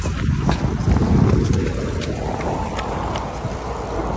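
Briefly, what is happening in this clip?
Wind rumbling on the microphone on an open lakefront, with scattered light clicks and knocks through it.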